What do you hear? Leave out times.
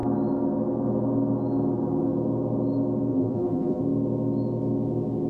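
A 39-inch WOM KI gong sounding on in a dense, shimmering wash of many overlapping tones.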